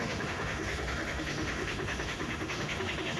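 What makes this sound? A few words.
dog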